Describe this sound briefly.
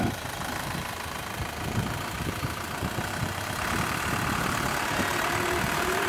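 Case IH Farmall 95 tractor's diesel engine idling steadily.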